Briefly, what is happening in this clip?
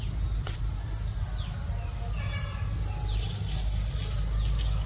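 Birds chirping in woodland: short, high, downward-falling chirps scattered throughout.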